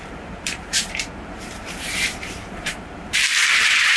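A few faint rustles of dough and baking paper being handled. Then, about three seconds in, a much louder, steady crinkly rustling of baking paper starts suddenly.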